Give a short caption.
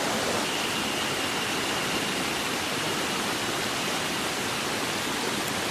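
Small rocky mountain stream rushing steadily over stones.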